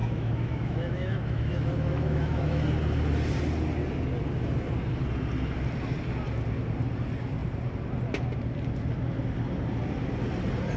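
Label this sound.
traffic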